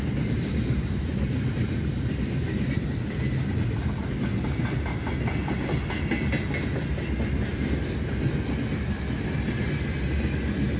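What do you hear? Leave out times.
Freight train gondola wagons rolling past close by, wheels rumbling and clacking over the rail joints, with a faint high wheel squeal that comes and goes.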